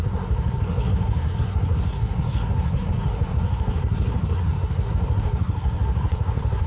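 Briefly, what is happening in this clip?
Motorcycle engine running steadily, its even low drone unchanged throughout.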